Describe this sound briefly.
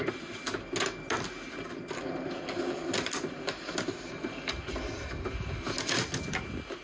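Canon imageFORMULA R40 sheet-fed document scanner feeding and scanning.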